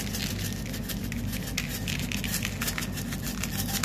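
A metal spice shaker filled with a coarse dry rub of sea salt, sugar and ground spices being shaken over raw pork medallions: a faint, irregular run of small ticks as the grains rattle in the shaker and scatter onto the meat and board.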